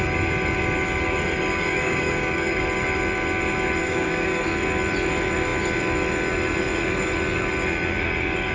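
Machinery running steadily, with an even hum of several tones over a low rumble.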